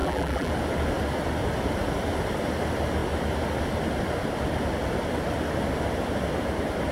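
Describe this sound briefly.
Shallow river water rushing steadily over a stony bed.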